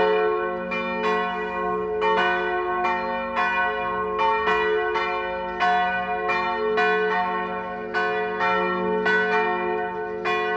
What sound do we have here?
Soundscapes > Urban
Church bell in Ipê, Rio Grande do Sul, Brazil. Recorded with a mobile phone Galaxy, no microphone
religion, acapella, faith